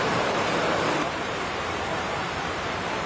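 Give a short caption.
Water released through the shutters of Peechi Dam, each raised about two inches, rushing down the spillway and churning white below.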